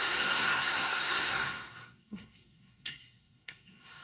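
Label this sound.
model locomotive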